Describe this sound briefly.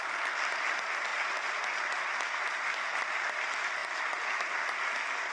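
Large audience applauding.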